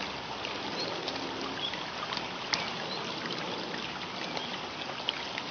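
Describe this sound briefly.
Steady outdoor background hiss with faint high bird chirps and scattered soft clicks.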